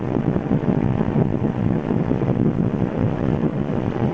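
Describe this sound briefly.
A tow boat's engine running steadily at speed, with heavy wind buffeting the microphone and the wake churning.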